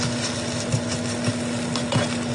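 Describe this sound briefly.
Rice and spicy chicken-feet sauce sizzling in a nonstick frying pan while a wooden spoon stirs and mashes it.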